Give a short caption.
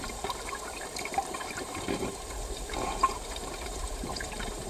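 Underwater sound picked up by a camera held below the surface: a steady water rush and gurgle, with irregular bumps and bubbling throughout.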